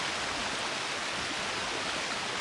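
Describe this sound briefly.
River rapids: fast white water rushing over and between boulders, a loud, steady rush.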